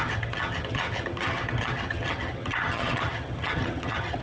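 Kitchen knife slicing stacked thin carrot sheets into fine julienne strips on a wooden cutting board: quick, even strokes, about four or five a second, with the blade tapping the board each time. One stroke a little under three seconds in is louder than the rest.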